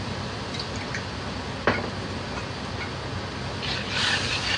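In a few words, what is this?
ladle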